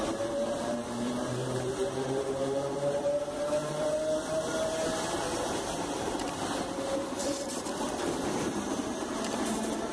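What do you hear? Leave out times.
CPTM Série 1700 electric multiple unit departing, with a steady rumble of wheels on rails.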